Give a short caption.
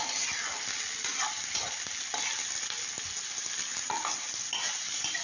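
Sliced onions, tomatoes and green chillies frying in oil with a steady sizzle, while a spatula stirs them, scraping and knocking against the pan.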